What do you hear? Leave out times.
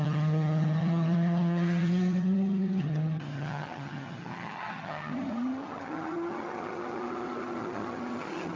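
Rally cars driven flat out past the roadside one after another, engines revving hard, the pitch climbing and dropping at each gear change, with tyres sliding.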